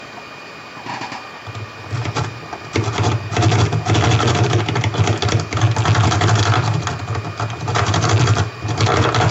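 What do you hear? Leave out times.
A lock-pick rake scrubbed rapidly in and out of the keyway of a Mila six-pin euro cylinder, its pin tumblers clicking and scraping as they are raked toward the shear line.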